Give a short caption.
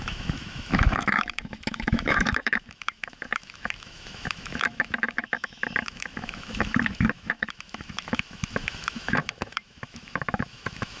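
Storm floodwater rushing and splashing along a street, with water gushing up out of an overflowing drain, and many irregular knocks of spray and rain hitting the microphone.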